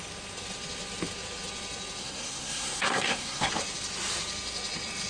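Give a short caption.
Graham Farish N gauge 94XX locomotive's small motor and gear train struggling on a rolling road, a faint whirr broken by a few sharp clicks and taps, after long disuse.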